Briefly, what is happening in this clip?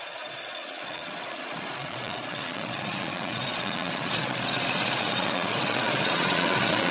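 TAFE 5900 DI tractor's diesel engine running under load, pulling an 18-disc harrow through dry soil in first high gear at about 2100 rpm.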